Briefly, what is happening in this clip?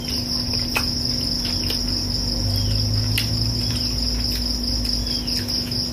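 Steady, rapidly pulsing high insect chirring over a low steady hum.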